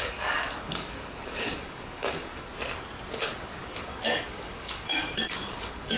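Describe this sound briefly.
Close-miked eating of noodles: a fork and spoon clink and scrape on a ceramic plate at irregular moments, with mouth sounds of chewing in between.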